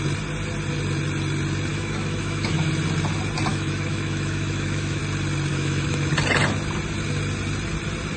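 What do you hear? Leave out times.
JCB 8026 CTS mini excavator's diesel engine running steadily while the machine works its boom, arm and bucket, the engine note dipping and picking up again a few times.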